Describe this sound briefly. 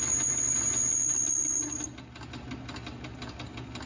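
South Bend metal lathe running with its motor humming steadily while a twist drill in the tailstock chuck bores into spinning aluminium bar stock.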